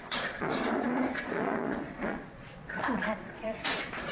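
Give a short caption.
Metal utensil clanking and scraping against a wok in irregular strikes as ingredients are stirred in it.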